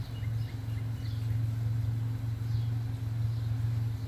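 The park train's engine running with a steady low drone, heard from a seat in one of its open passenger cars. A few faint, short high chirps sound over it.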